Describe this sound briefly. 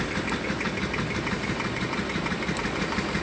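Diesel engine of an Optare Solo SR bus running as the bus drives off, a steady, rapid clatter.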